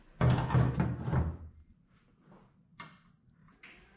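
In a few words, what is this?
compressed air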